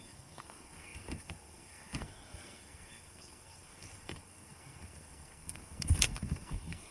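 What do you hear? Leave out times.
A rubber grooming brush stroked through a cat's fur: faint, irregular soft rustles and clicks.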